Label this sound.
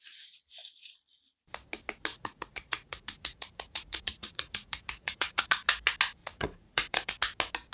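LEGO bricks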